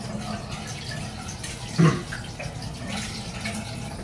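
Tap water running into a bathroom sink as soapy hands are rinsed under it, with a brief thump about two seconds in.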